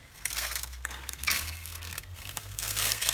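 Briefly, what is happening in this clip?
A perforated plastic bag of tulip bulbs crinkling as it is handled and the bulbs are taken out.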